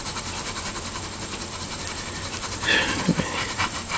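Pen tip scratching back and forth on paper as dense shading is built up, a faint, fast, even rasp of many strokes a second, a little louder about three seconds in.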